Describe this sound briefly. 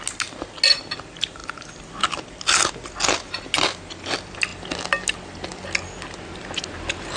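A person chewing and biting crunchy food close to the microphone, with sharp crunches coming at irregular intervals.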